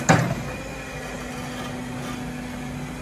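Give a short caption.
Crown electric reach truck on the move: a steady motor hum.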